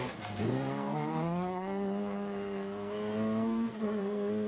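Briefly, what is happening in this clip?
Rally cars at full throttle on a tarmac stage, one after another, engines revving hard with the pitch climbing and dropping back at each gear change and lift off the throttle.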